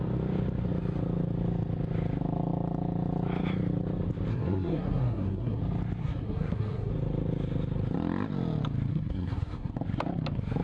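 Suzuki Bandit 1200's inline-four engine running steadily as the street bike rides a rough dirt trail, its pitch dipping and rising briefly a couple of times. A cluster of knocks and rattles from the bike jolting over bumps comes about two-thirds of the way in.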